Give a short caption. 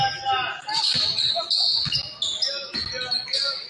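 A basketball being dribbled on a hardwood gym floor.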